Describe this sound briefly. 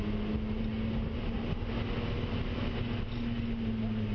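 Turbocharged BMW M3 straight-six, fitted with a stage 2 turbo kit, running hard at track speed, heard from inside the cabin. Its pitch climbs and drops back several times as it is driven through the gears and corners, over steady road and wind noise.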